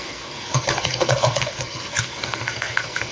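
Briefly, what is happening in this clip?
Typing on a computer keyboard.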